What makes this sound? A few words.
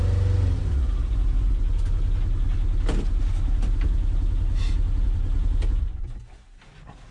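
UTV engine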